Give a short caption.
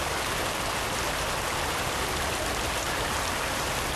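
Steady rain falling, with scattered droplet ticks: a rain soundscape.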